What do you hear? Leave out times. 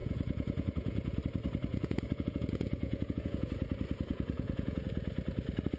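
Off-road motorcycle engine running continuously as the bike is ridden, heard close up from the rider's own machine.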